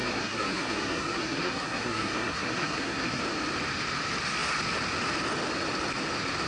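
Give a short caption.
Motorcycle under way at steady speed: engine drone mixed with wind and road noise, running without a break, with a steady high whine over it.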